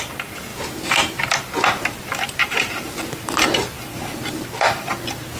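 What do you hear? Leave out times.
Irregular light clicks and taps as a BenQ GW2480 monitor stand's steel base plate and its screw are handled by hand.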